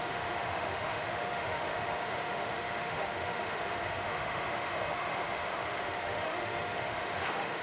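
Clausing Colchester 17x80 lathe running, its gear train and feed drive giving a steady hum with a whine. There is a short clack near the end as a lever on the carriage apron is moved.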